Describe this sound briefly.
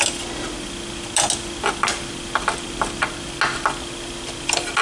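A thin metal pick clicking and scraping against the small metal pin and bracket of a linear-tracking turntable's tonearm carriage, in a string of light, irregular ticks.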